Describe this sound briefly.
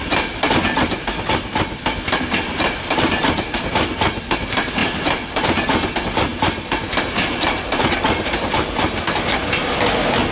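An East Coast InterCity 225 train of Mark 4 coaches rolls past, its wheels clacking again and again over rail joints and pointwork.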